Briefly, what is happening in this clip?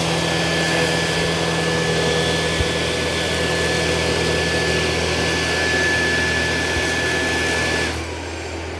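Dyson 360 Vis Nav robot vacuum running across a hard floor, picking up scattered debris: a steady suction noise with a thin steady whine.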